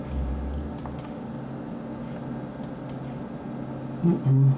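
Computer mouse clicking faintly a few times, in pairs, over a steady low hum. Near the end a man gives a short hummed "mm".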